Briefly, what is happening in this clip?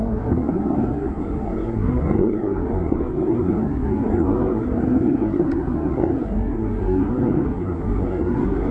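Two military helicopters flying overhead, a steady low drone of engines and rotors with no change in level.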